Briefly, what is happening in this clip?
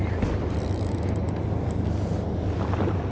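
Water lapping against a kayak hull under steady wind noise on the microphone.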